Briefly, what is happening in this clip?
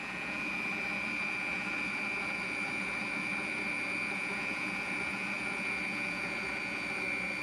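Electric mixer running steadily, mixing pizza dough.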